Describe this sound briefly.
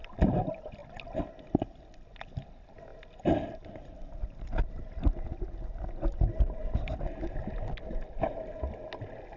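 Underwater sound picked up by a camera in a waterproof housing: muffled water movement and gurgling, with a steady tone underneath and scattered sharp clicks.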